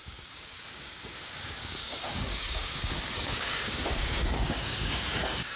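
Flour-dredged chuck roast cubes sizzling in hot oil in a cast iron skillet, the sizzle growing steadily louder as the oil heats. Irregular low rumbling runs under it through the middle.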